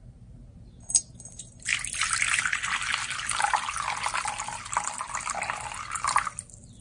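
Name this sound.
water pouring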